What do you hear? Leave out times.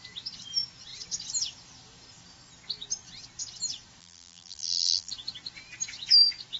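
European goldfinch singing.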